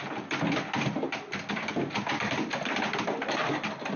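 Air hockey table clatter: irregular sharp clacks of the puck and plastic mallets striking, mixed with a Doberman's claws tapping on the playing surface.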